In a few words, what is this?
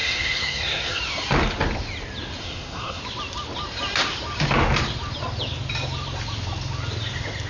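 bird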